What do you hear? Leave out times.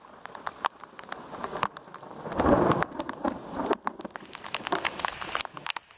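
Thunderstorm.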